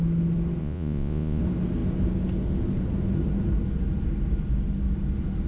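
Cabin noise of a Boeing 737-700 taxiing onto the runway: the CFM56-7B engines' steady low hum at taxi power over a rumble. The hum steps slightly higher in pitch about a second in.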